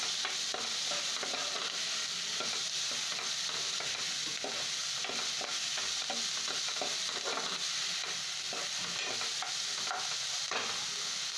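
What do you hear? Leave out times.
Chopped onions sizzling steadily in hot oil in a non-stick kadhai while a steel spoon stirs them, with frequent short scrapes and taps of the spoon against the pan. The onions are in the early stage of sautéing, being cooked until soft and pink.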